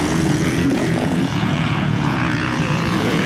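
450cc four-stroke motocross bikes running hard on the track, their engines revving up and down in overlapping tones.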